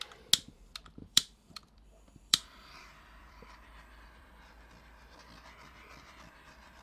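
Handheld butane torch being lit: a few sharp ignition clicks over the first two and a half seconds, then the faint, steady hiss of the flame as it is played over wet acrylic paint to pop surface bubbles.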